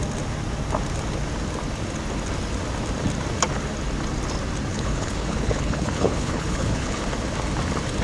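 Car driving slowly along a dirt road: a steady low rumble of engine and tyres, with scattered small clicks and ticks.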